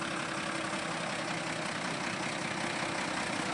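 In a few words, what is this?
truck engine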